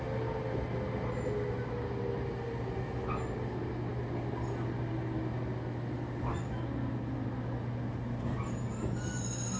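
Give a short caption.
JR Kyushu 811-series electric train heard from inside its motor car as it slows into a station.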